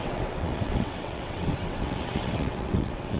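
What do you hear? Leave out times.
Airbus A320-214's CFM56 jet engines heard from beside the runway as the airliner rolls out and slows after landing: a continuous noisy rush with uneven low rumbling.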